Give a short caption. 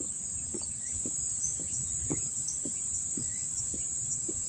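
Steady, high-pitched shrill of summer insects in the trees.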